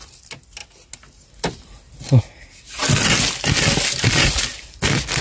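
Dry bamboo leaves and twigs crackling and rustling as someone crawls into a bamboo clump. It starts with a few light snaps, then there is a couple of seconds of dense crackling past the middle and one last short rustle.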